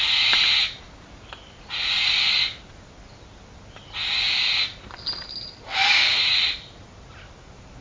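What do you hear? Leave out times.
Barn owl screeching.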